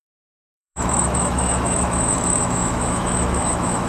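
Cricket chirping in a steady, rapid pulse of about four chirps a second over a low background hum, starting about a second in after silence.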